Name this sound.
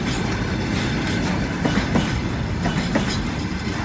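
freight train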